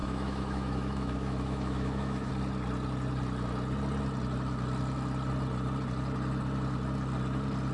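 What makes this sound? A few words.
race car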